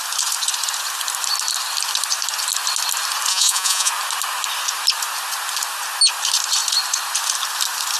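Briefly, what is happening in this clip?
Great tits pecking at peanuts through a mesh feeder bag: irregular quick taps and clicks, with a few short high chirps scattered among them.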